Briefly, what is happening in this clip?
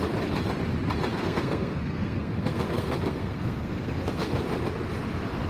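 Freight train cars rolling past: a steady rumble of steel wheels on rail with irregular clicking as the wheels cross rail joints.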